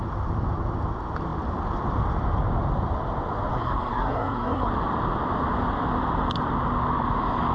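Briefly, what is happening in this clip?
Steady road and wind noise from a bicycle riding on wet pavement: a low rumble and rush of wind over a handlebar-mounted camera microphone.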